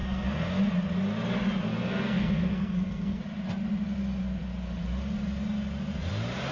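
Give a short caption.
Off-road 4x4's engine running at steady revs.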